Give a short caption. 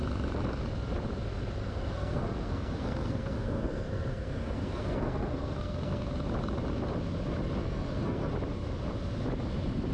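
Motorcycle under way at a steady pace, its engine running evenly under a constant rush of wind over the on-board microphone.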